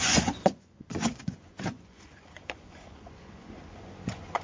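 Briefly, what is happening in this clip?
Handling noise.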